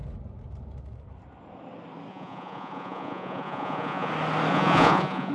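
Muffled cabin road noise, then a Saab 9000 T16 with a turbocharged four-cylinder and aftermarket exhaust driving past: engine and tyre noise build up, peak about five seconds in as the car goes by, and fade with the engine note dropping in pitch.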